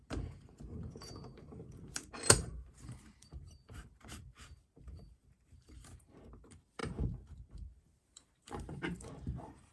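Knocks and clunks of a wooden engine base being set between the jaws of a steel bench vise and the vise being wound tight by hand, with one sharp knock about two seconds in.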